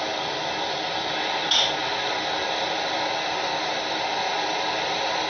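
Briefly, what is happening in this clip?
Handheld gas torch flame hissing steadily as it plays on bismuth chips in a metal spoon.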